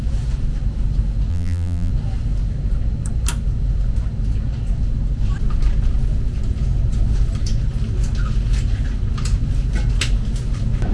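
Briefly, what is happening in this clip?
Steady low rumble of an ITX-MAUM passenger train running, heard inside the carriage.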